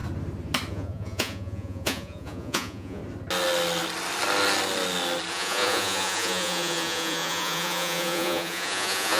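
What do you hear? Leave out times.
Hand hammer striking repeatedly to seat the axe head onto its wooden handle.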